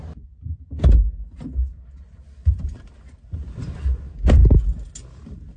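A person getting into a pickup truck's driver's seat: seat and clothing rustle, keys jangle, and two heavy thumps come about a second and a half and about four and a half seconds in.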